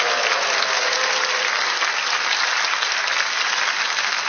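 A large audience clapping and cheering wildly, with shouts and whoops over the applause in the first second or two.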